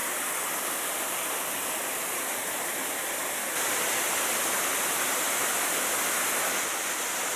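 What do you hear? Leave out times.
A waterfall in a mountain gorge rushes steadily into a rock pool.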